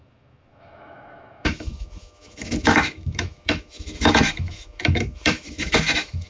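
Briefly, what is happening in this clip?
Rasping scrapes and rubs of squid rings being worked around in a bowl of batter.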